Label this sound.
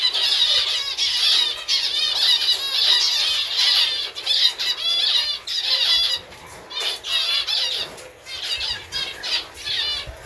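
zebra finch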